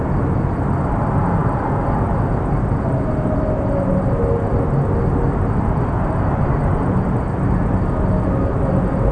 Soundscapes > Urban
Night Ambience with Distant Funfair
Recorded from a balcony in a quiet residential area with a Zoom H6 Essential. You can hear a distant funfair in the background, occasional dogs barking, some light traffic, and the gentle sound of a cool night breeze. A calm but lively night atmosphere.
carnival, funfair, town